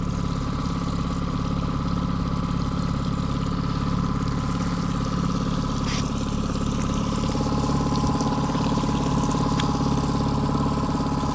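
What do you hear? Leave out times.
Boat's outboard motor running steadily at trolling speed, an even hum with no change in pitch.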